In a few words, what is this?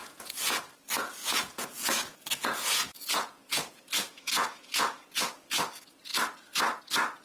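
chopping and frying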